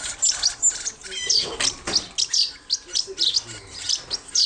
Ottignies-Louvain-la-Neuve, Belgique - Birdsbay, hospital for animals
Birdsbay is a center where is given revalidation to wildlife. It's an hospital for animals. In this recording, nothing special is happening, the recorder is simply disposed in a cage. You can hear juvenile tit, very juvenile blackbird and juvenile sparrow. At the backyard, some specialists put bats in transportation cages.
Ottignies-Louvain-la-Neuve, Belgium, July 2016